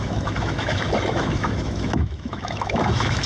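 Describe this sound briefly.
Water splashing and sloshing irregularly against a plastic sit-on-top kayak's hull as it is paddled across choppy sea.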